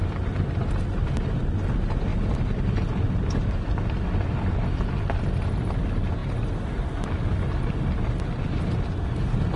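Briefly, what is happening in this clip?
Car driving along a rough, patched rural road, heard from inside the cabin: a steady rumble of tyres and engine.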